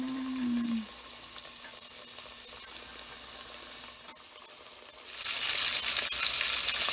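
Flour-coated chicken wings deep-frying in hot oil in a stainless steel pot: a soft sizzle at first, then much louder sizzling and crackling from about five seconds in.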